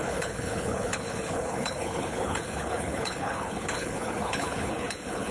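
Metal spatula striking and scraping a large flat griddle, a sharp clink about one and a half times a second, over a steady street hum.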